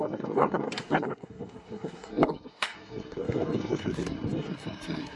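Wind buffeting the microphone: a gusty low rumble that rises and falls, with a few short sharp knocks around the middle.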